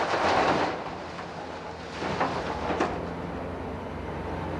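Rock pouring from a Hitachi 350 excavator's bucket into a steel tipper body, a loud rushing rumble that ends about a second in. After it come a couple of sharp clanks around two and three seconds in, over the steady drone of the diesel engines.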